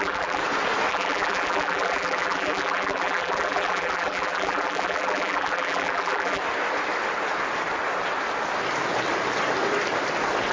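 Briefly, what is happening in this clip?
Concert audience applauding steadily, welcoming the soloists onto the stage.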